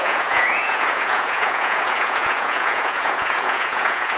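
Audience applauding steadily, with a brief high voice call about half a second in.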